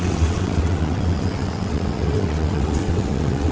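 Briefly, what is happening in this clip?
Engine of a small passenger river boat running as it motors up the river toward and past the bridge.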